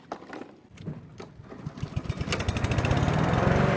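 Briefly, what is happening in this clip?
A few clunks and knocks from the plastic grass catcher of a walk-behind petrol lawn mower.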